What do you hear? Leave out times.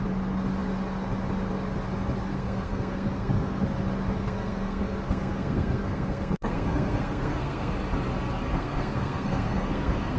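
Grove TM1500 truck crane running steadily, its engine and hydraulics making a continuous mechanical drone with a low hum.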